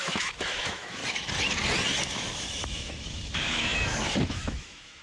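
Traxxas Sledge RC monster truck on 8S power driving hard, its brushless motor whining over the tyre noise. There is a sharp knock about four and a half seconds in, and after it the truck's sound drops much quieter.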